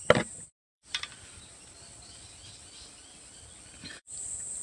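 A kitchen knife cutting through a lemon onto a wooden board, one sharp knock just after the start. Then quiet outdoor ambience, and after a brief cut in the sound near the end, a steady high-pitched insect drone.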